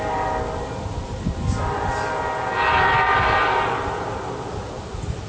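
Nathan Airchime P5 five-chime locomotive air horn sounding its chord in two swells, the second and louder one about two and a half seconds in, with the chord carrying on faintly between them.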